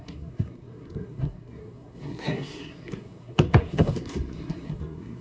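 Handling noise from a large LED light pad and its USB cord: scattered clicks and scrapes, then a cluster of sharp knocks about three and a half seconds in and one more near the end as the pad is shifted and set on the table and the cord is plugged in.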